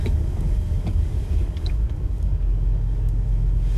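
Steady low rumble of a car being driven, heard from inside the cabin, with a few faint clicks.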